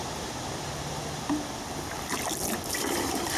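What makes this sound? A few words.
pouring water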